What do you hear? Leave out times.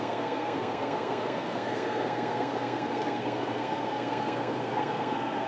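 Dynatrap XL insect trap's electric fan running with a steady, even whirring hum.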